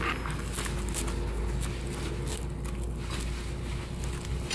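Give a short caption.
Hands handling a cardboard pizza box and pulling a slice of pizza free.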